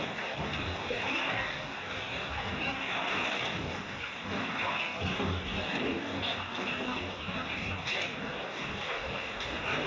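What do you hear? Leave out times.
Water running and splashing in a cave streamway, a steady rush with irregular splashes and falling drips.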